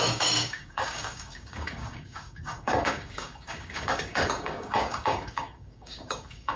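Irregular clatter and knocks of kitchen work: utensils, bowls and pans being handled, with a louder, noisier burst about half a second in.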